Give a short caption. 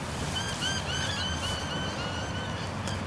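Birds chirping.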